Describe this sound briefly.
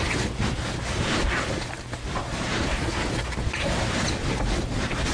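Hands kneading sticky bread dough on a floured pastry mat: soft, irregular pushing and squishing, with a few short slaps or clicks.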